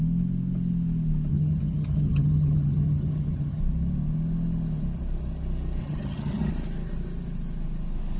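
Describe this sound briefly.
A car's engine and road rumble heard from inside the cabin while the car creeps along in slow traffic.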